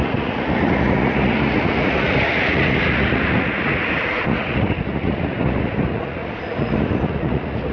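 Steady rumble and hiss of a moving city tour bus and the traffic around it. The noise swells over the first few seconds, then eases, with a few knocks around the middle.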